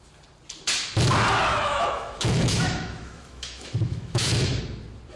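Kendo sparring: sharp cracks of bamboo shinai strikes and stamping bare feet thudding on the wooden floor, several in quick succession. Three of the strikes are followed by a long, loud kiai shout.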